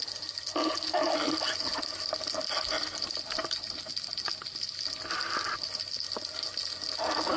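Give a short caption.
Underwater ambience picked up by a camera mounted on a speargun.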